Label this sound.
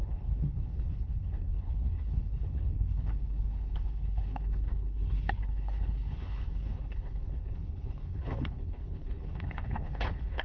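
train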